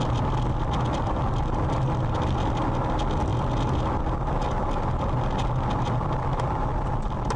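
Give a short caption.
Steady engine and road noise of a car at highway speed, picked up inside the cabin by a dashboard camera, with a thin steady whine and scattered clicks.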